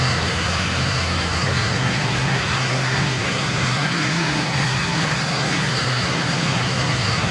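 Machinery running steadily: a loud low hum with a thin high whine above it, unchanging throughout.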